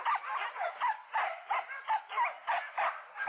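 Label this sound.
dog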